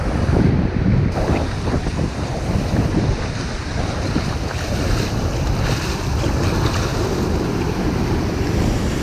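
Wind buffeting the microphone in a steady low rumble over the wash of breaking surf.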